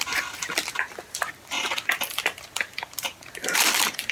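Foil card-pack wrappers crinkling and baseball cards being handled, in scattered faint crackles and clicks, with a longer crinkle near the end.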